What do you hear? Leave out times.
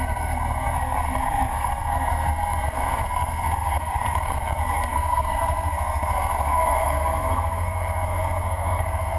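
Ural sidecar motorcycle's boxer-twin engine running steadily at road speed, with wind rumbling on the camera mounted on the sidecar.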